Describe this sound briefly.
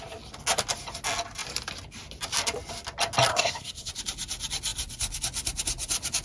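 Hand tools rubbing and scraping on a foam board.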